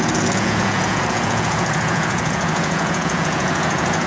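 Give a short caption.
Vehicle engine running steadily, with a low hum under a constant rushing noise.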